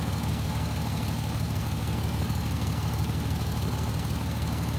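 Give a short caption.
UL Power UL520iS air-cooled flat-six aircraft engine, new and on a break-in ground run, turning a wooden pusher propeller.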